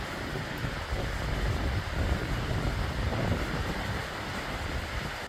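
Steady roar of a tall waterfall crashing down, with wind buffeting the microphone in uneven low rumbles; it cuts off suddenly near the end.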